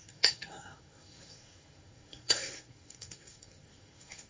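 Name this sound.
cutlery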